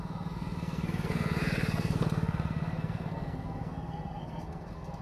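A motor vehicle's engine passing by: a steady engine note that grows louder to its loudest about one and a half seconds in, then fades away.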